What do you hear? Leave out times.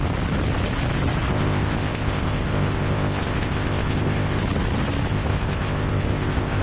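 Steady wind buffeting on a microphone mounted on the outside of a 1971 GMC Sierra pickup at road speed, over the low rumble of its 383 stroker V8 and tyre noise on the pavement.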